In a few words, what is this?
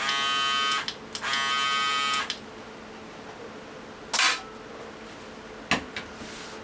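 electric shaver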